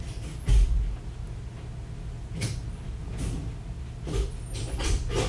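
Handling noise of a patient being rolled from prone to supine onto a stretcher by a surgical team: a dull thump about half a second in, then scattered soft knocks and rustling of sheets over a steady low room hum.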